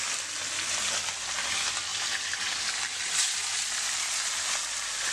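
Whole fish deep-frying in a pan of hot oil: a steady sizzle with fine crackling throughout. A single brief, sharp tick stands out about three and a half seconds in.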